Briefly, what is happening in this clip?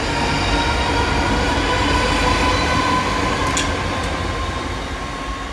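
South Western Railway electric multiple-unit train running past, with rail and wheel rumble and a steady electric motor whine.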